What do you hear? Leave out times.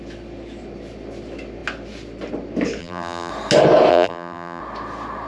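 Gas hob burner being lit: a few light clicks.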